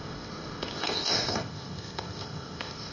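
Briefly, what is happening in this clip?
Small metal clicks and knocks of brake caliper parts and tools being handled.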